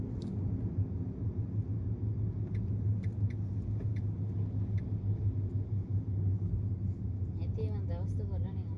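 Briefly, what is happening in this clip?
Car interior while driving: steady low engine and road rumble.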